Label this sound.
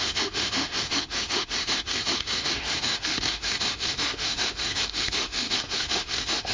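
bow saw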